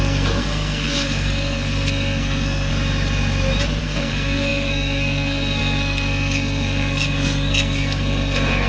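JCB 3DX backhoe loader's diesel engine running steadily under load while the backhoe arm dumps soil and digs, with a steady high whine over the engine drone.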